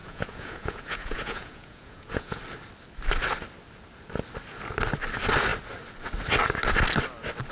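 Handling noise from a camera carried against clothing: cloth rubbing and scraping over the microphone in irregular rustles and knocks, loudest about six and a half seconds in.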